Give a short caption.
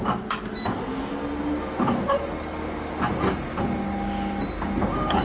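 Office colour photocopier making a copy.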